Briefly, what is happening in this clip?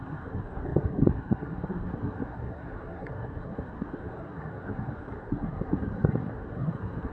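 Muffled underwater noise picked up through a camera's waterproof housing: a steady low rumble broken by many short, irregular knocks.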